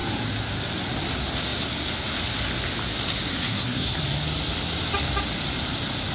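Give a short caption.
Steady hiss of a burst water main's jet spraying high into the air, with several cars driving past through the spray on the wet road.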